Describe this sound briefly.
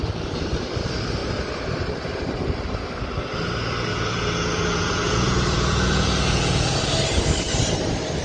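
Ambulance, fire engine and pickup truck driving slowly past one after another.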